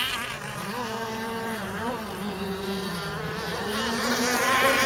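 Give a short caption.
Radio-controlled rigger hydroplane's modified Zenoah two-stroke gas engine running at speed, a high-pitched engine note that wavers in pitch and grows louder and fainter several times as the boat runs past.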